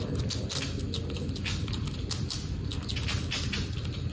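Young squirrel nibbling and chewing a snack held in its paws: small, irregular crunching clicks, a few each second.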